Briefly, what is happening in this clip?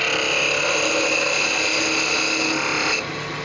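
Wood lathe running with a steady hum while a hand-held turning tool cuts the spinning spindle blank of a letter-opener handle. The cutting makes three passes of a high-pitched whine.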